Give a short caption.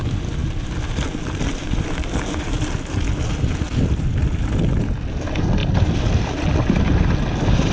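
Wind buffeting the camera microphone and a mountain bike's tyres rumbling over a dirt and gravel trail at speed, with many small knocks and rattles.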